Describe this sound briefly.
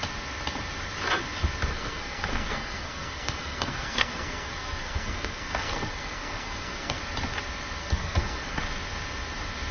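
Computer keyboard typing and mouse clicks, scattered irregular taps, as values are keyed into software fields. Underneath runs a steady low hum with faint steady tones.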